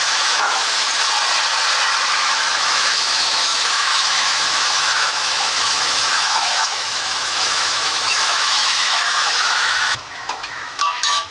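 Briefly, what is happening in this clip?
Onions and marinated mutton sizzling in hot oil in a metal kadai while a metal spatula stirs and scrapes the pan.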